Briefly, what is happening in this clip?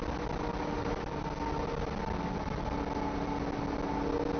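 Car engine running at high, nearly steady revs, heard from inside the car as it takes a long corner on a race track, over a steady bed of road and wind noise.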